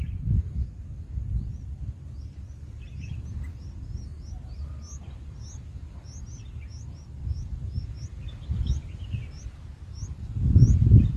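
Bulbul nestlings begging: thin, high cheeps repeated about twice a second, each a short upward flick, with a few lower chirps mixed in. A low rumble swells at the start and again near the end, louder than the calls.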